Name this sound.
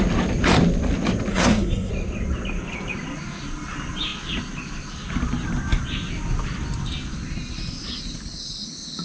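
birds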